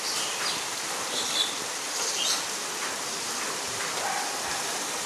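Steady outdoor hiss with a few short, faint high bird chirps.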